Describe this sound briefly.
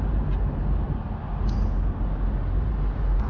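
Wind buffeting the microphone in a Ford Mustang convertible driving with the top down, over steady road and engine noise.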